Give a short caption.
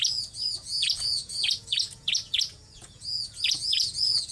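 Bar-winged prinia (ciblek) singing.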